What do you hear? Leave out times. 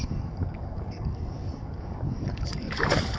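Small waves lapping close to the microphone, with wind noise.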